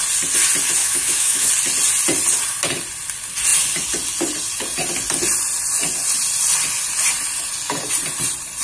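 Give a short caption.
Sliced beef sizzling as it is stir-fried in a small enamel saucepan, with a spatula repeatedly scraping and knocking against the pan.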